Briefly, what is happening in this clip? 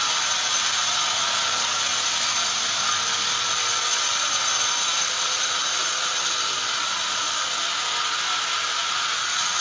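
Band sawmill's blade running and cutting lengthwise through a large log, a steady high hiss with faint steady tones.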